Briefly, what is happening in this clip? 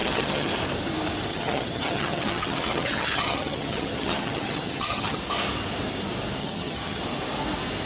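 Steady workshop machinery din, as in a garment sewing room, with scattered short clicks and clinks.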